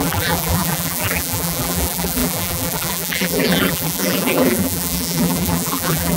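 Two small dogs play-fighting, a puppy and an adult, with faint play growls that are loudest around the middle.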